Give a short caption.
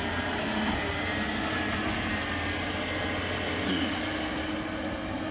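Caterpillar hydraulic excavator's diesel engine running under working load, its tones rising and falling as the arm and bucket work the pond. Three sharp knocks stand out.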